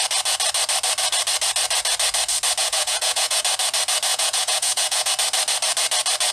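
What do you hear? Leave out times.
Ghost-box radio-sweep static played through a small handheld speaker.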